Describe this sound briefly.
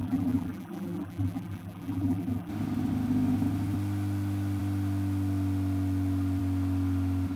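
Turbocharged four-cylinder of a Ford Focus ST with a Garrett G25-550 turbo, pulling hard in about five bursts of acceleration. Each burst brings a rising, high-pitched turbo whistle that falls away as the throttle lifts. The engine note dips briefly at each gear change between pulls.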